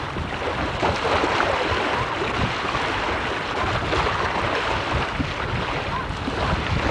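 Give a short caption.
Wind buffeting the microphone over a steady rush of moving water.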